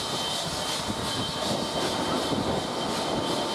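Southern Railway Merchant Navy class steam locomotive No. 35028 Clan Line letting off steam: a loud, steady hiss that does not let up, with two faint steady tones running under it.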